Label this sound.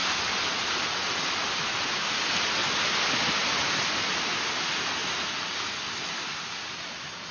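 rushing noise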